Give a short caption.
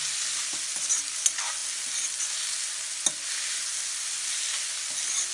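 Chopped onion, capsicum and tomato sizzling in oil in a kadai while a steel spoon stirs them, with a steady hiss and sharp clinks and scrapes of the spoon against the pan now and then.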